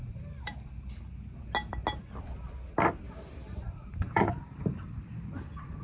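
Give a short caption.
Metal serving tongs clinking against a ceramic bowl while spaghetti is plated.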